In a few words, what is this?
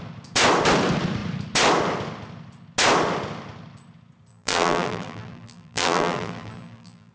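pistol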